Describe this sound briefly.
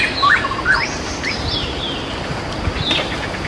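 Forest birds chirping and calling, many short, quick calls one after another, over a steady background hiss.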